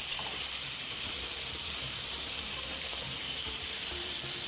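Seekh kababs frying in shallow oil in a pan: a steady sizzle.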